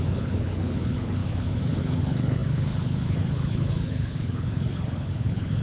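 Steady low outdoor rumble with a faint even hiss above it, unchanging throughout.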